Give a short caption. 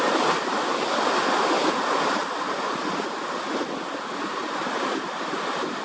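Steady rushing noise of wind and surf, swelling and easing.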